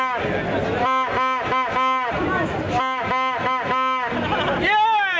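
A plastic stadium horn (vuvuzela-type) blown in short blasts on one steady note, in a chant rhythm: one blast, then two groups of four, with a crowd chattering behind. Near the end a longer sound bends up in pitch and falls away.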